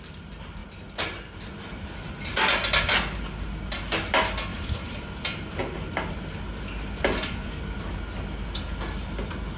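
Metal clicks and clacks of hand tools and parts against the sheet-metal body of a gas stove being worked on, scattered and irregular, the loudest a sharp clack about two seconds in.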